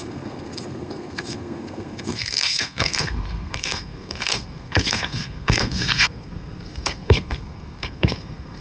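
Clear plastic stickers being peeled off their backing sheet and pressed onto a paper notebook page. From about two and a half seconds in comes a run of short, sharp peeling and rustling sounds.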